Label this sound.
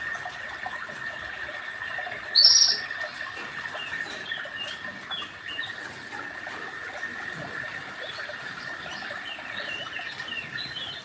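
beeps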